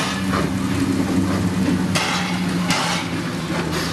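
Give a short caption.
Steam tank locomotive moving off slowly: irregular, slow chuffs and hissing steam from the cylinders, over a steady low hum.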